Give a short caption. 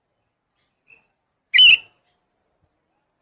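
Sooty-headed bulbul (kutilang) calling.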